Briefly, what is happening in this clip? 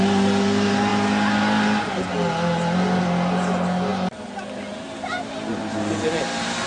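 Mk2 Ford Escort rally car's engine running hard on the stage.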